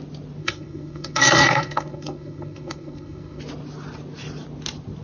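A small hand tool clattering as it is set down on a plastic craft mat, once, about one and a half seconds in. Faint taps and rustles of card being handled before and after.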